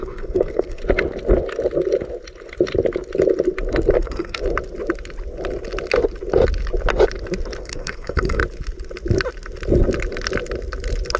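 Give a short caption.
Muffled underwater sound picked up by a submerged camera: water sloshing and gurgling, with scattered sharp clicks and crackles.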